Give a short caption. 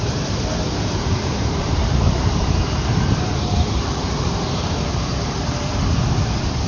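Steady low rumble of road traffic at a busy intersection, with the high twittering of a large flock of swallows overhead blended into it.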